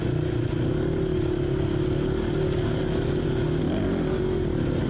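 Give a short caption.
Dirt bike engine running steadily under the rider, its pitch rising and falling a little with the throttle as it rides over a muddy track.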